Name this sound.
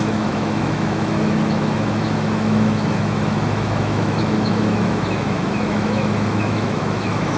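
ambient noise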